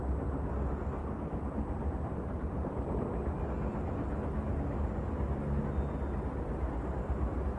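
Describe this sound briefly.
LMS Stanier Duchess-class four-cylinder 4-6-2 steam locomotive working a passenger train, with rapid, even exhaust beats over the rumble of the train.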